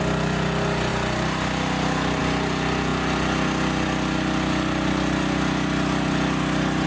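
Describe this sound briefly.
Engine of a Jansen RD-500 tracked mini dumper with hydrostatic drive, running steadily under load as the fully loaded machine climbs a steep slope.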